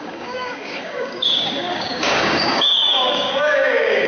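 Basketball game sounds echoing in a gym: a basketball bouncing, with one hard hit about two seconds in. Two short, steady high squeals and people's voices calling out follow in the second half.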